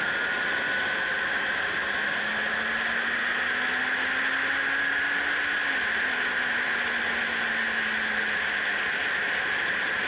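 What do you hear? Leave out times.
Motorcycle ride heard from a helmet-mounted camera: steady wind noise rushing over the microphone, with the bike's engine underneath.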